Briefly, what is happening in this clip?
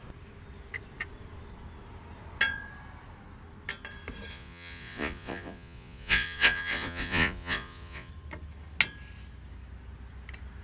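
Scattered metallic clinks and clicks of hands and tools at work under a car, fitting rubber exhaust hanger mounts onto the exhaust hanger rods, with a few low knocks of the pipe being moved.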